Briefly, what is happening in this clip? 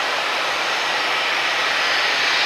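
Bombardier Global 6500's twin rear-mounted Rolls-Royce Pearl 15 turbofans at taxi power.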